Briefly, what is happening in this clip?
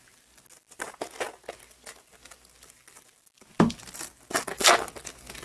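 Foil trading-card packs being torn open and handled: a few short tearing and crinkling sounds, scattered among near silence.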